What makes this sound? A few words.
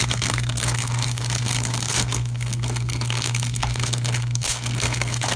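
plastic packaging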